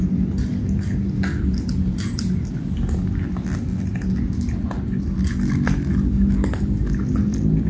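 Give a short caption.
Several cats chewing dry kibble: many small, irregular crunches over a low steady rumble.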